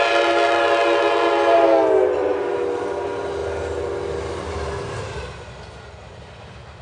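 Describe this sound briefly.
Nathan K5LA five-chime horn on a MARC commuter cab car sounding three blasts for a grade crossing.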